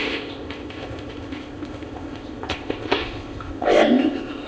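Small wet clicks and smacks of macaques chewing fruit, with a short voice-like sound about four seconds in.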